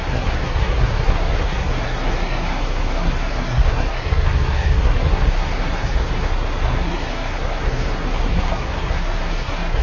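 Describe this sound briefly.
Steady rumble and hiss of a yacht under way through calm water.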